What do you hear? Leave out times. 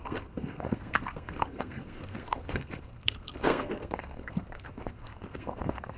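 Close-miked eating: chewing and small crunchy bites, mixed with the soft squish of fingers kneading cooked rice on a banana leaf. The sound is a string of irregular clicks and crackles.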